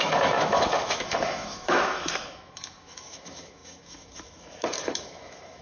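Hands working a rubber fuel hose onto a metal fuel line and fitting its hose clamp: a flurry of small clicks and rubbing for the first two seconds or so, then a couple of sharp ticks near the end.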